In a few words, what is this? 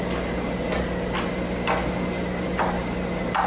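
slime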